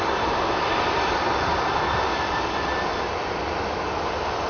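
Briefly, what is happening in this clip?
Boeing 737-800's CFM56-7B turbofan engines at taxi power.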